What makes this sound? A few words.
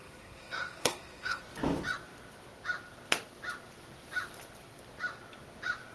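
bird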